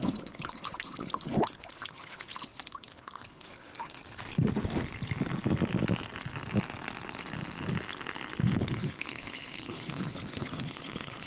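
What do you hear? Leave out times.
Water trickling steadily in a small pond, with a few short low thumps scattered through.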